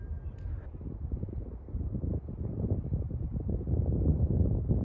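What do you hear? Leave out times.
Wind buffeting the microphone.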